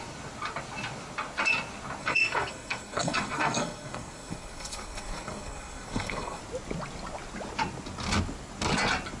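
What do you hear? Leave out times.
Scattered metal clanks and knocks from a boat trailer and its hand winch as a boat is let off into the water.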